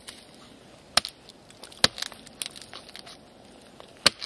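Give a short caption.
Axe chopping and prying at the bark of a beetle-killed pine: a series of sharp, irregularly spaced knocks as the blade strikes.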